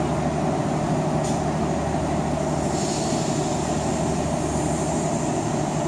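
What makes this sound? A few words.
train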